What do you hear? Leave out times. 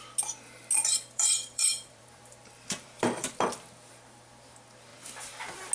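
A spoon clinks and scrapes against the stainless steel inner pot of an Instant Pot as shredded chicken is tipped in and stirred into the rice. The separate clinks come irregularly.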